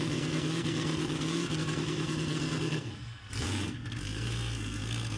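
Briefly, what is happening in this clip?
Turbocharged drag-car engine running steadily through an open turbo dump pipe.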